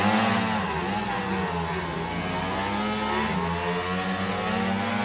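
Two Ducati Panigale V4 motorcycles with V4 engines running at idle in the pit lane, the revs rising and falling a little.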